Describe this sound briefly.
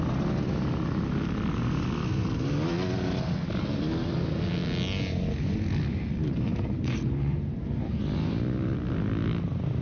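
Motocross bike engines running on a track, revving up and down over a loud, continuous drone.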